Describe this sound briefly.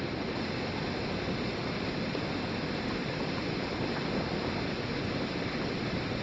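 Waterfall pouring down a granite slab into a rock pool: a steady rushing of water.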